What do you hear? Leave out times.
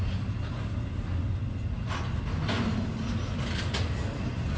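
CSX intermodal freight train's double-stack well cars rolling past, a steady low rumble of steel wheels on rail.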